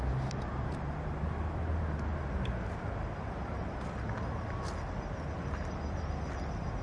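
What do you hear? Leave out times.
Steady low outdoor rumble of distant road traffic.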